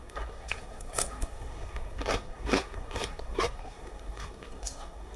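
Close-miked chewing of a mouthful of salad with crisp raw vegetables: a run of sharp crunches, loudest and most regular from about two to three and a half seconds in, roughly two to three a second.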